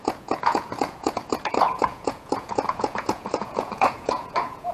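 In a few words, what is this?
paintball marker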